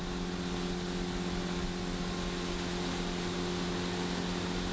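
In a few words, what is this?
boat motor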